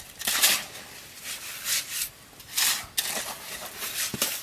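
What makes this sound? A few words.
shovel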